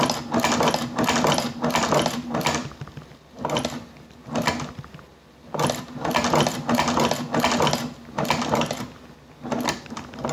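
Hand-cranked leather shoe patcher sewing machine stitching leather with heavy 207 thread: a quick mechanical clatter on each stitch, about two or three stitches a second, in runs broken by short pauses. The machine is running nicely with the heavy thread.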